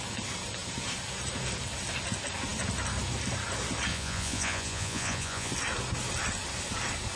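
Hoofbeats of a ridden horse moving at a slow, even gait on grass, about three light thuds a second, getting a little louder as the horse passes close, over a low steady rumble.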